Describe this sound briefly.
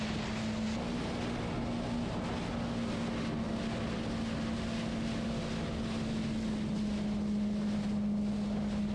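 Jet ski engine running steadily at speed over choppy water, with wind buffeting the microphone and spray hissing.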